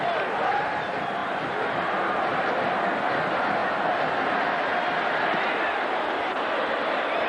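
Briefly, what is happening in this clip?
Large stadium crowd cheering steadily in a sustained ovation for the home team's defense after a stopped run.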